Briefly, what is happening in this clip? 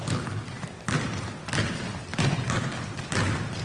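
Basketball bouncing on a hardwood gym floor among players' running footsteps: a string of irregular thuds that ring in the large hall.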